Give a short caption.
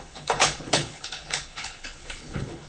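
Irregular light clicks and taps of small screws and a tool being handled against the plastic bottom case of a laptop during screw reassembly.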